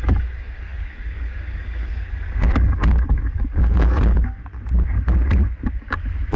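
Heavy rumble of wind and handling on a camera held low on a speargun, with splashing water and a quick run of knocks and scrapes from about two and a half seconds in as a wading diver climbs out of the river onto the bank.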